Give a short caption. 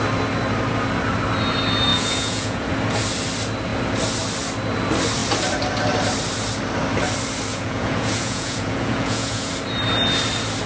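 Amada Vipros Z turret punch press and its automatic tool changer running.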